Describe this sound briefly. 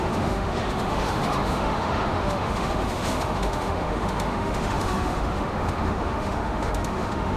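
Steady road and engine noise heard from inside a motorhome driving on a freeway: a continuous low drone of tyres and engine.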